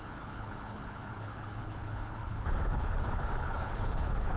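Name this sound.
ambient rumble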